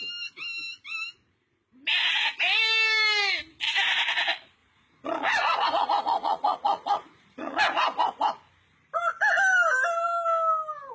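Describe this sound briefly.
A man imitating animal calls with his voice.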